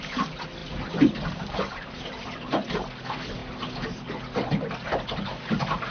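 Small waves lapping and slapping irregularly against an aluminum boat hull, over a low rumble of wind on the microphone.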